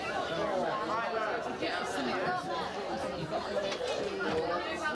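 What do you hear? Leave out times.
Several people chattering at once, overlapping voices with no clear words, continuing without a break.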